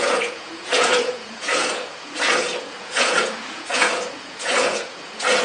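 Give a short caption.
Hand milking a cow.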